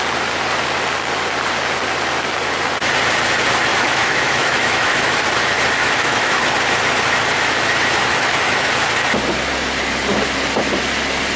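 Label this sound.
floodwater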